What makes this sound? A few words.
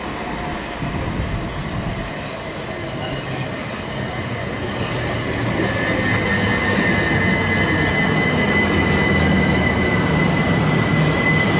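train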